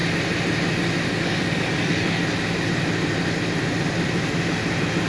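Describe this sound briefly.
City bus engine idling while the bus stands still, heard from inside the cabin as a steady low hum.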